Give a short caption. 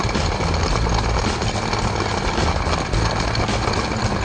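LEGO train running along plastic track, heard from a camera riding on the train: a steady mechanical rumble of motor and wheels with faint fine clicking.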